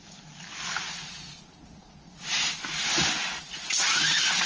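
Rustling and handling noises from an ice angler moving in his winter suit and working his tackle, with a sharp click about four seconds in followed by more rustling and small clicks.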